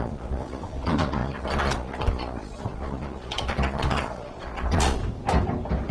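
Foosball clatter: irregular sharp knocks and clacks of rods, plastic men and ball against the table, the loudest two about four and a half seconds in and just before the end.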